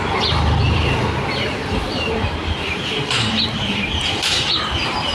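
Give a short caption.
Small birds chirping.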